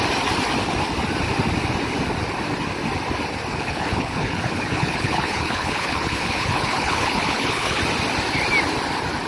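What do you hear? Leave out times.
Small sea waves breaking and washing up a sandy shore: a continuous wash of surf.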